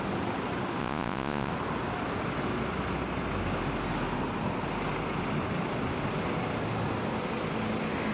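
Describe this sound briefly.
Street traffic with RATP city buses driving past, their engines running over the hiss of tyres and other cars.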